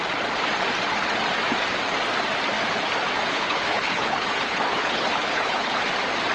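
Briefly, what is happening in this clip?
Small forest creek running over mossy rocks: a steady, unbroken trickle and splash of water.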